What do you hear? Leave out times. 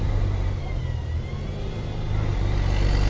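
Mercedes-Benz O-500MA articulated bus with Voith automatic gearbox, its diesel engine running hard with a holed exhaust. A high whine rises and falls over the engine rumble several times as the bus accelerates and eases off.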